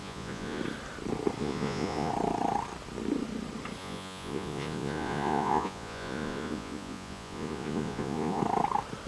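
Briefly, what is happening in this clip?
Domestic cat purring steadily while kneading another cat.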